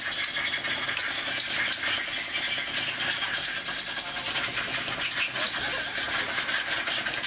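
An engine running steadily, with a fast, even ticking.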